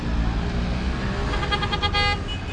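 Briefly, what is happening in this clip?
Busy street traffic of motor tuk-tuks and cars.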